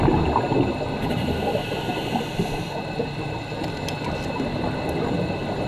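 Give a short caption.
Scuba diver breathing through a full face mask regulator underwater.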